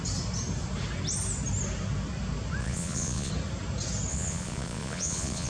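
Five short, high-pitched chirps a second or two apart, some sweeping sharply upward, over a steady low hum.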